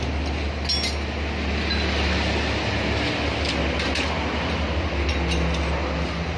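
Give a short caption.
Scattered metallic clinks and taps of hand tools and loose parts against a 1982 Mitsubishi L300 petrol engine being dismantled, over a steady low hum.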